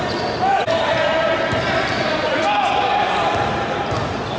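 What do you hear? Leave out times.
Basketball game sounds in a gym: a ball bouncing on the court floor and sharp knocks of play, under shouting and chatter from players, coaches and spectators, echoing in the large hall.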